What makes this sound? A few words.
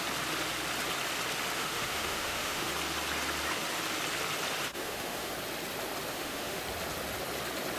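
stream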